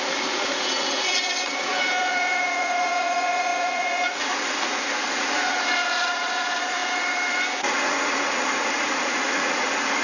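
Table-mounted router running steadily while a small board is fed over the bit twice, routing two grooves. During each pass, of about two to three seconds, a whining tone rises above the motor noise.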